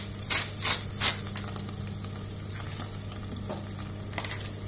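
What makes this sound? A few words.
kitchen cooking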